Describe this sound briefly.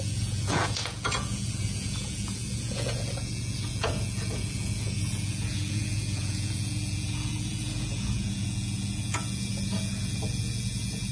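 Scattered metallic clicks and clinks of hand work on a rear drum brake assembly while the parking brake cable is being removed.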